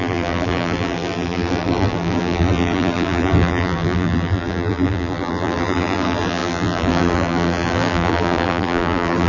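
Sea water sloshing and lapping as choppy waves, with wind buffeting the microphone in a steady rumble.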